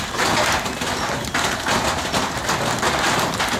Soundscapes > Nature
Drizzle drips from awning morning ambience 07/05/2022
country, drips, drizzle, drops, farmlife, field-recordings, water